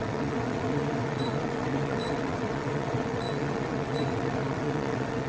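Honeywell HL14CESWW portable air conditioner running with a steady hum and fan noise. Four short high beeps sound, the first about a second in: the unit acknowledging setting changes sent from its remote control.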